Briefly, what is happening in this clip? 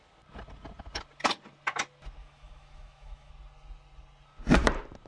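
A Manfrotto 244 friction arm with a welded steel bench dog being handled and set into a dog hole in an MDF bench top: scattered clicks, metal rattles and knocks.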